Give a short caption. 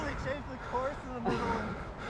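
Indistinct conversation between people.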